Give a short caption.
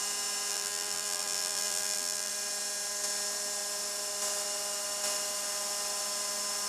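Gorton 0-16A Super Speed vertical mill spinning a router bit at high speed through claro walnut as it mills a barrel channel. It makes a steady whine of several pitches over the hiss of the cut, with no change in speed.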